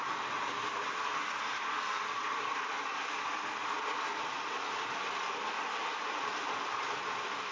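Single-disc rotary floor machine running steadily, its spinning sanding pad grinding over the bare floor in a loud, even whir.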